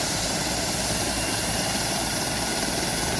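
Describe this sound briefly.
Rescue helicopter running on the ground with its turbine engines and rotor turning.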